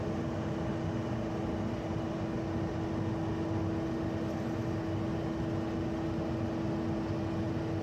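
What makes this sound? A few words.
shrink tunnel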